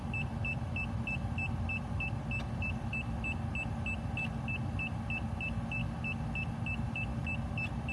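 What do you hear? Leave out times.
DJI FPV goggles beeping in link (binding) mode while searching for the Caddx Vista.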